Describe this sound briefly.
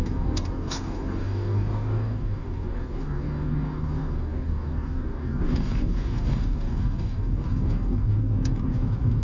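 Inside the cabin of a 1997 Honda Civic while driving: its 1.4-litre four-cylinder petrol engine and the tyres on the road.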